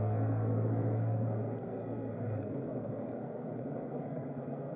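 A car driving, with engine and road noise as heard inside the cabin. A strong low engine hum fades about two seconds in and the noise continues a little quieter.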